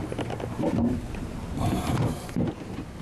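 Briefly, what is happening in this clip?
Irregular knocks, bumps and rustling over a faint steady low hum.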